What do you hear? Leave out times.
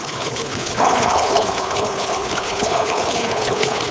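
Long wavering vocal sounds over a steady rough noise.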